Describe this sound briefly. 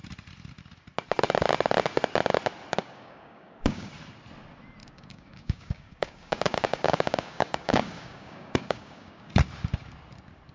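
Large fireworks display.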